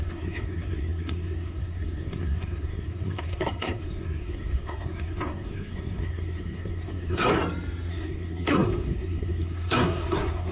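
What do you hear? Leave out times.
Metal cookware set down on the steel grate of a Coleman 413G two-burner camp stove: one sharp clank.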